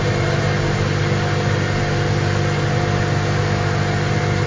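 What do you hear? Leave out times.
Hard-drive spindle motor of a miniature disc sander running steadily, a constant whirring hum with a hiss, its platter spinning the sanding disc with nothing being sanded.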